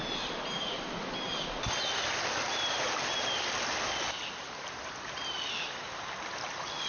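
River water running steadily, louder for about two and a half seconds near the middle, with a bird chirping repeatedly in short high notes.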